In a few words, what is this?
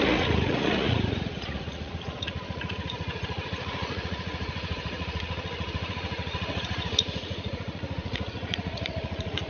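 motorcycle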